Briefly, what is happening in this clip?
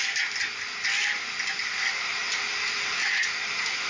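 Steady running drone of the plant's water pumps and chillers. Over it come scrapes and knocks of a metal conduit working a mesh strainer basket out of a pump's strainer housing.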